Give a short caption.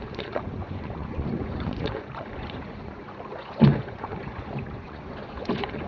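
Paddle blades of a Vajda Supersonic K1 racing kayak catching and pulling through choppy water in a steady stroke rhythm, with water splashing and washing along the hull.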